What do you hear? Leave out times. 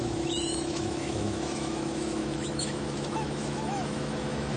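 A steady low engine hum, with a few short, high animal chirps and squeaks over it.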